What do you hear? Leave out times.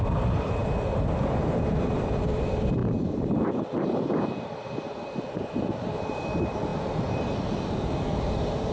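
Boeing 737 MAX 8's CFM LEAP-1B turbofan engines running at taxi power: a steady whine over an uneven low rumble.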